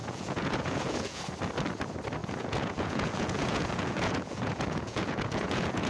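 Loud wind buffeting the microphone held out of the door of a fast-moving express train coach, mixed with the rushing noise of the train running on the track.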